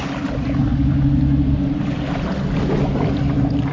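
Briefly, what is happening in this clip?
Footsteps crunching on a gravel and pebble shore, with water splashing and wind on the microphone.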